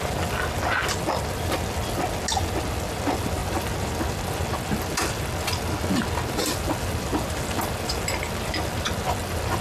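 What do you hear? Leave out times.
Wood fire crackling.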